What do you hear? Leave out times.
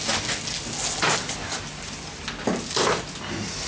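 Chestnut wood being split by hand into laths.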